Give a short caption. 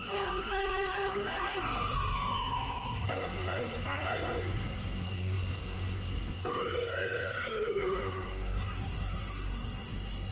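Emergency vehicle sirens wailing in long rising and falling sweeps, several overlapping at once, with short bursts of a fast warbling yelp in between, over the steady low rumble of passing truck engines.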